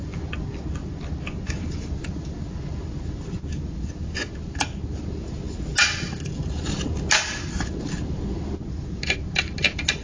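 Small plastic parts of a projector kit clicking and snapping as they are fitted together by hand. There are two sharp snaps a little past the middle, about a second apart, then a quick run of light clicks.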